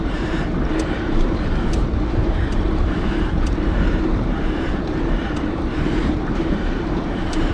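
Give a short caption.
Riding a bicycle: tyres rolling with a steady hum and scattered light ticks and rattles.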